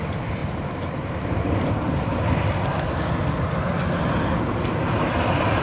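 Blizzard wind gusting and buffeting the microphone: a steady low rumble with a rushing hiss above it, growing a little stronger about two seconds in.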